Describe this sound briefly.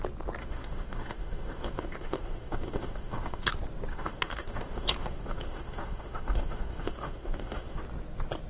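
Close-miked chewing and biting of chewy, gelatinous spicy braised ox foot, heard as a dense run of small mouth clicks with a few louder bites.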